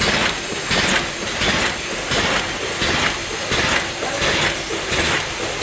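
Vertical form-fill-seal packing machine running at high speed: a steady mechanical din with a sharp hiss repeating evenly about twice a second as it cycles.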